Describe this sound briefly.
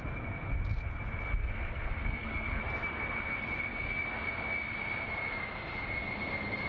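Boeing VC-25A's four turbofan engines on landing approach: a loud, steady rumble with a high whine that slowly falls in pitch as the jet passes.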